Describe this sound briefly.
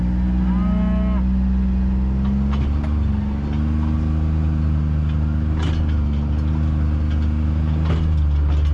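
A utility vehicle's engine running steadily.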